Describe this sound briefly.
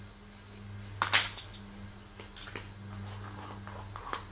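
Scissors snipping and hands creasing thin embossed metallic foil on cardboard: scattered crisp clicks and crinkles.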